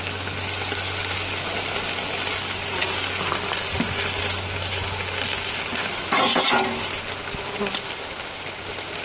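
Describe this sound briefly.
Beef ribs sizzling on a grill over hot charcoal briquettes in a cast iron camp oven as barbecue sauce is brushed on: a steady crackling hiss. A few sharp knocks cut through it.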